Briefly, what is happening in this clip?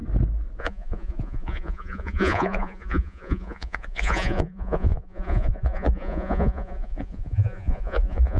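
Water sloshing and splashing around a speargun-mounted camera as it breaks the surface and dips under again. Irregular splashes and knocks sound over a constant low rumble.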